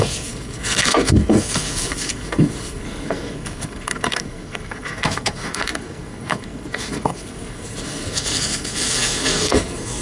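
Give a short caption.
Handling noise: a small stitched fabric piece and a card being picked up, turned over and laid down on a worktable, with soft rustles and scattered taps and clicks.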